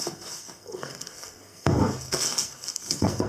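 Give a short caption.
Cardboard packaging and plastic wrap rustling and scraping as a quick-change lathe tool post is slid out of its carton sleeve.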